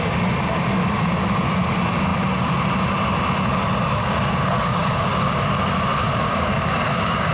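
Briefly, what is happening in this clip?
Jet engines of a Boeing 737-800, CFM56-7B turbofans, running loud as the airliner departs: a steady roar.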